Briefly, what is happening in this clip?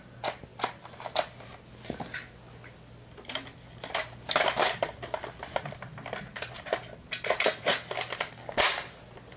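Clear plastic Nerf Raider CS-35 blaster and its parts being handled and fitted together.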